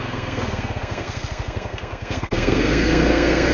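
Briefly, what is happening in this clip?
Honda CRF250L's single-cylinder four-stroke engine running under way.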